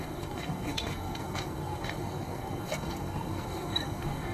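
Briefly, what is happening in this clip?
Porcelain lid of a covered teacup (gaiwan) clinking lightly against the cup a few times.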